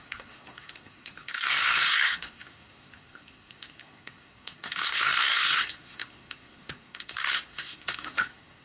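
Adhesive tape runner (Stampin' Up! SNAIL) drawn along the back of a strip of patterned paper twice, each stroke a rasping hiss lasting under a second. Light clicks and taps follow as the paper is handled and pressed into place.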